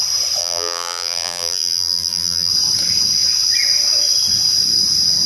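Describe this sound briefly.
Steady high-pitched chorus of jungle insects.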